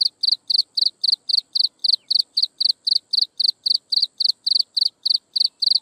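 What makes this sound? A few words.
cricket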